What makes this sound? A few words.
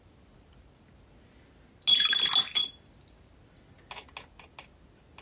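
paintbrush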